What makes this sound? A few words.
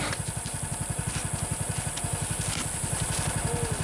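vehicle engine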